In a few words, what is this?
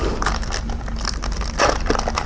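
foil wrapper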